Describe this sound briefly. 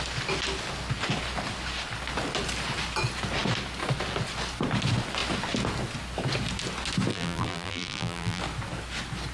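Footsteps and shuffling of a group of people walking out across a room, a steady jumble of irregular knocks and clicks.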